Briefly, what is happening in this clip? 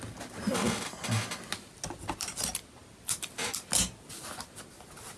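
Irregular clicks and taps of hands handling small parts and tools on a workbench.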